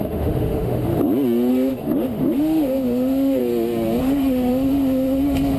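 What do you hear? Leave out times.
1989 Honda CR250R's two-stroke single-cylinder engine racing on track, revving hard, holding steady stretches and swooping up and down in pitch several times as the throttle is chopped and reopened through corners and gear changes, with wind rush over the microphone.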